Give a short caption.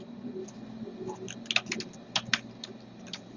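Computer keyboard keystrokes typed in short runs.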